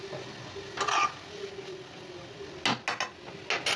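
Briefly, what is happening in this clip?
A spoon scraping and knocking against a metal kadai while grated carrot is stirred.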